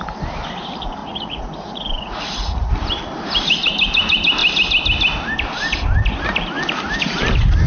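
Birds singing along a creek: short repeated chirping notes and a fast, even trill lasting about two seconds. In the last two seconds, low rumbling and knocking from movement close to the microphone is louder than the birds.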